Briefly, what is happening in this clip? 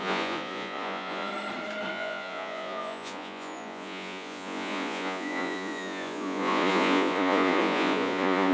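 Keio 7000 series electric train accelerating away from a stop, heard from inside a passenger car: the traction motor whine climbs in pitch, with scattered rail clicks.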